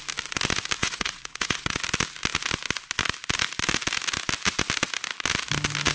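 Firework on a ground stand giving off a rapid, irregular string of sharp cracks and pops, many a second, as it sprays sparks. The crackling dies away about five seconds in.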